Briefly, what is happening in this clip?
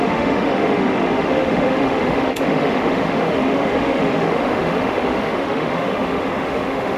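Cabin sound of a 419-series electric train pulling away from a station: a steady rumble of motors and wheels that slowly grows louder.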